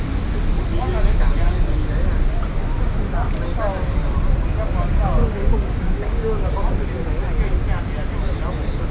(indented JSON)
{
  "title": "中山區復華里, Taipei City - in the Park",
  "date": "2014-05-02 12:21:00",
  "description": "Traffic Sound, Noon break, in the Park, Workers break",
  "latitude": "25.05",
  "longitude": "121.54",
  "altitude": "24",
  "timezone": "Asia/Taipei"
}